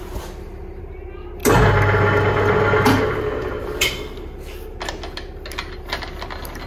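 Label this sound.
metal lathe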